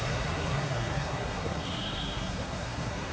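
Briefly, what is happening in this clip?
Hyundai Tucson power tailgate closing under its own motor: a steady low hum.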